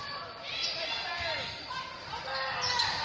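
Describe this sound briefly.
Volleyball rally in a gym: the ball is struck sharply several times, each hit echoing in the hall, while players call out and spectators chatter.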